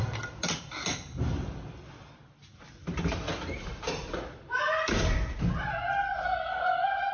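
A spoon clinks and scrapes against a ceramic bowl several times, then a door thuds shut about five seconds in. Near the end a person's voice calls out in one long, drawn-out tone.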